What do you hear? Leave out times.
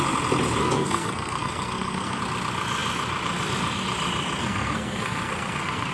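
Manitou Ranger backhoe loader's engine running as the machine reverses.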